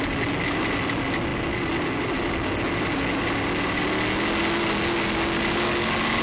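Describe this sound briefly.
Midwest Modified dirt track race car's V8 heard from inside the car, run hard and very loud.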